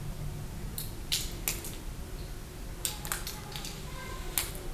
Corniglia - drops in railroad tunnel
water drops sipping from the ceiling of an abandoned railroad tunnel that curves under the village. (binaural)
La Spezia, Italy